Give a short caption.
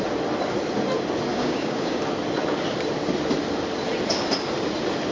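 Inside a KiHa 47 diesel railcar.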